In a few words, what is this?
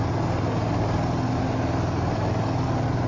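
ATV engine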